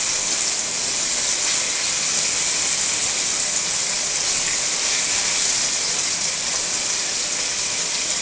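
Diced raw chicken breast sizzling steadily in hot oil and butter in a cast iron pan as the pieces are added by hand.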